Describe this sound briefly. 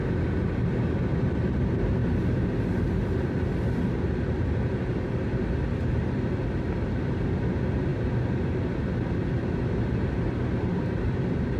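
Steady road and engine rumble of a moving car, heard from inside the cabin.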